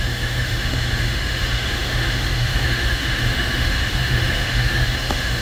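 A steady whirring hiss over a low hum, like a fan or a machine running, with one faint click near the end.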